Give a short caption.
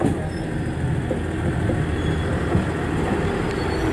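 JR KiHa 110 series diesel railcar pulling into the station along the platform. Its rumble grows louder as it passes close.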